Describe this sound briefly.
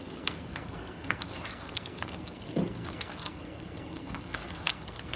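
Spatula stirring thick chicken curry in a pan: faint wet squelching with scattered light clicks and scrapes of the utensil against the pan.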